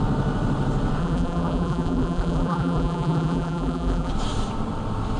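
Mercedes-Benz Citaro G articulated bus idling at a standstill: a steady low engine rumble. Two brief sharp noises cut in, about a third of half a second in and again about four and a half seconds in.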